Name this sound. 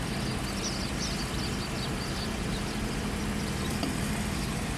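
machinery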